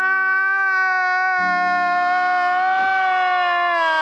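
A human voice holds one long, high, wailing note that sags slightly in pitch near the end. A lower steady tone joins it about one and a half seconds in.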